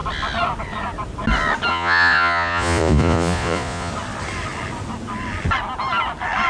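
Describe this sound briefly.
Greylag geese honking.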